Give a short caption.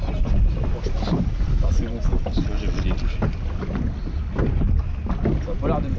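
Wind rumbling on the microphone aboard a small inflatable boat at sea, with water moving against the hull.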